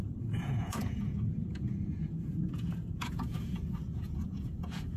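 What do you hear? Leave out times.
Scattered small plastic clicks and rattles as the plastic clip coupling of the lower radiator hose on a BMW E90 is worked loose by hand.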